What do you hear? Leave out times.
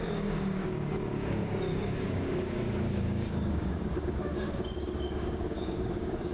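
Heavy diesel tractor-trailer trucks passing close by with their engines running, amid road traffic.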